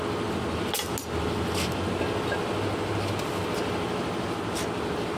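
A steady mechanical hum with a faint held drone, broken by two sharp knocks a little over half a second in and a few fainter ticks later.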